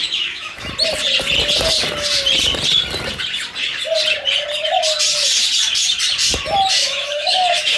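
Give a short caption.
Domestic canaries chirping and twittering steadily, with sharp clicks among the calls.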